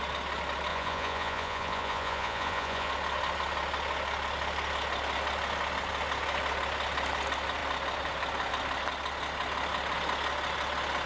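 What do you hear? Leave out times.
Caterpillar C12 inline-six diesel engine of a 2000 Freightliner FLD120SD dump truck idling steadily.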